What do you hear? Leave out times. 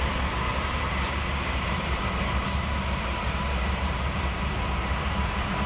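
BNSF diesel locomotive running through the rail yard.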